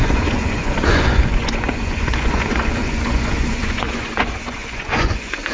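Mountain bike riding down a loose slate-gravel trail: wind rumbling on the camera microphone and tyres crunching over the stones, with frequent clicks and rattles from the bike and loose stones. It gets quieter near the end as the bike slows.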